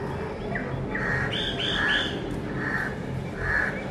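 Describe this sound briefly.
Birds chirping.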